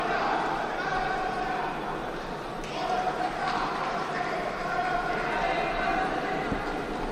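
Murmur of an arena crowd with indistinct voices calling out, echoing in a large hall.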